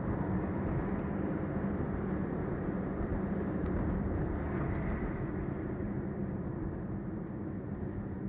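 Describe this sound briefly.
Steady engine and road noise from inside a car, picked up by a dashcam.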